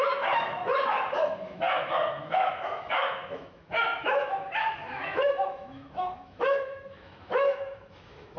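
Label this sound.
dog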